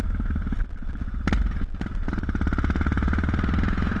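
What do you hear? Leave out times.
Yamaha XT660X's single-cylinder engine through Leo Vince exhausts.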